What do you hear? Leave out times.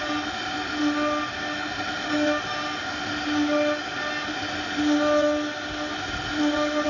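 CNC router spindle whining steadily as its carving bit cuts a relief scroll pattern into mahogany.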